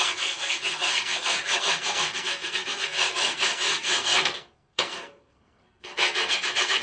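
Sharpening stone rubbed in fast, short back-and-forth strokes along the edge of a 4 mm toughened-glass pane, rounding the edge off. The rubbing stops about four and a half seconds in and starts again about a second later.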